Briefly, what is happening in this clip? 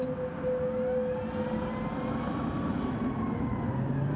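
Steady street traffic and Tatra tram running sounds.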